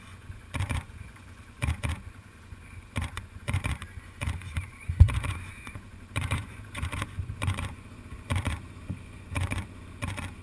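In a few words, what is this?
off-road vehicle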